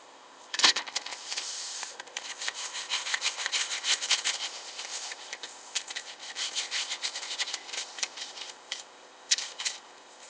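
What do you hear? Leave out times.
Toothbrush bristles scrubbing the solder side of a monitor's power-supply circuit board, a rapid scratchy brushing with a couple of short pauses.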